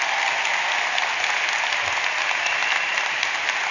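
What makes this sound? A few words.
crowd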